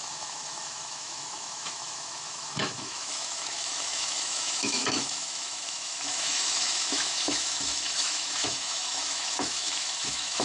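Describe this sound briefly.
Garlic, ginger, onion and tomato sizzling in oil in a pot covered with a glass lid.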